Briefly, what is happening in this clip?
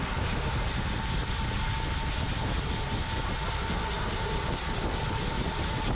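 Wind rushing over a bike-mounted camera's microphone on a road bike moving at race speed, a steady rumbling noise with a thin constant whistle running through it.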